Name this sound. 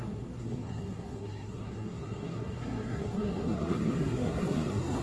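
roller coaster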